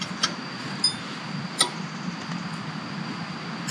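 A few light, scattered clicks and taps from hands handling gear, with a short cluster near the end, over a steady faint low hum and a steady high-pitched tone.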